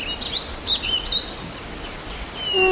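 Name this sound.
songbird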